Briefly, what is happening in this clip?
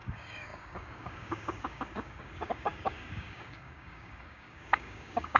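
Chickens clucking softly: short, scattered clucks that come in small runs.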